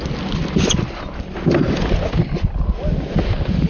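Wind buffeting the microphone, with a few short knocks and clicks from handling a caught bass and an A-rig lure. The loudest knock comes a little under two seconds in.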